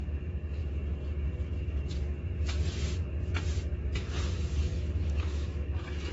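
Stiff-bristled hand scrub brush sweeping lint and dust across floor tiles in a series of short scraping strokes, starting about two and a half seconds in. A steady low hum runs underneath.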